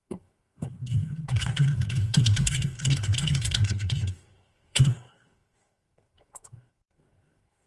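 Fast typing on a computer keyboard for about three and a half seconds, then a single louder key press and a couple of faint taps.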